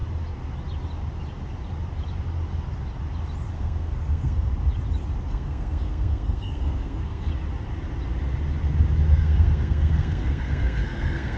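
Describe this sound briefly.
Road traffic.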